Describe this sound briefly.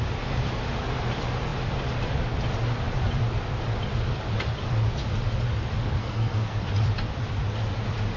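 Steady low rumble of wind buffeting the camera microphone, with riding noise from a bicycle ride, and no single clear event standing out.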